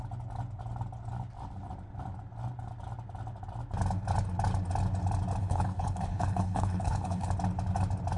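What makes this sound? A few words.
car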